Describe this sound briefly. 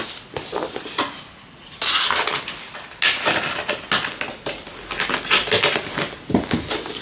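Hands opening a POP MART blind box: irregular clicks and taps of the cardboard box and plastic parts, with crinkling and tearing of packaging between them.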